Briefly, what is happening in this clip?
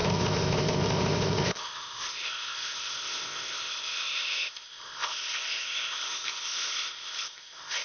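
Craftsman scroll saw running.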